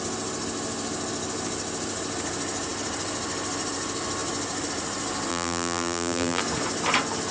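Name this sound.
wood lathe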